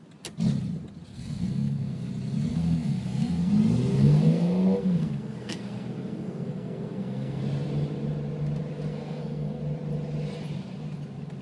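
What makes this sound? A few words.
race car engine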